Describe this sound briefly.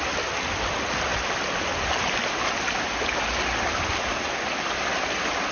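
River water rushing steadily, a continuous even noise of flowing current.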